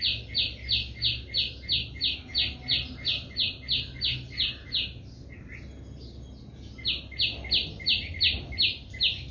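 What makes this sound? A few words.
bird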